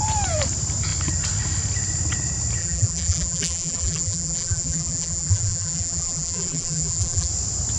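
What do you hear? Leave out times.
Steady high-pitched drone of insects, with a low rumble underneath.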